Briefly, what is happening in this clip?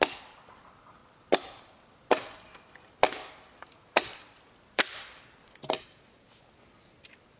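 Axe chopping into a felled log lying on the ground.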